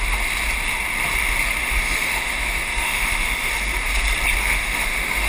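Steady rush of whitewater river rapids, heard from a raft in the middle of them, with a constant low rumble of wind and water on the microphone.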